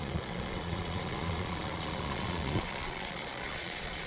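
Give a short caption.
Low rumble of heavy trucks in a lorry yard.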